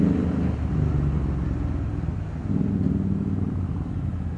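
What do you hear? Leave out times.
TVS Ntorq 125 scooter riding with steady engine and road noise.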